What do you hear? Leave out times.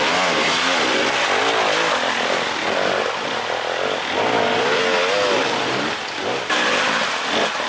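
300cc enduro motorcycle engine being ridden off-road.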